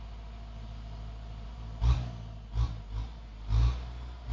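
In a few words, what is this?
tractor engine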